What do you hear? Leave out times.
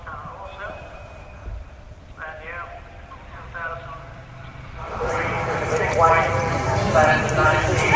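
Galloping horse's hoofbeats on turf, faint under background voices.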